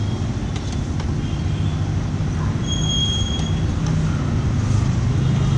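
Street traffic: a steady low engine rumble from passing vehicles, with a brief high squeal about two and a half seconds in.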